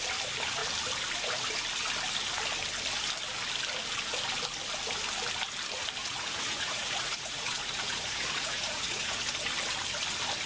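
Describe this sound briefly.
Water falling and splashing steadily into a koi pond, an even, unbroken trickling wash with no pauses.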